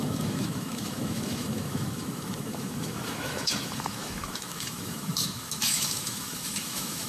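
Low rumble of a big firework rocket's burst dying away, with a few sharp cracks, the loudest about three and a half seconds in.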